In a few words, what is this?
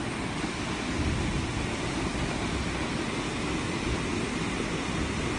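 floodwater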